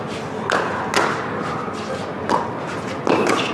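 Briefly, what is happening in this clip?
A pickleball rally: about ten sharp pops at uneven intervals from paddles striking the hollow plastic ball and the ball bouncing on the court, some in quick pairs during volley exchanges.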